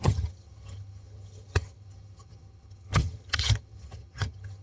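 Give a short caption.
Irregular series of sharp strikes.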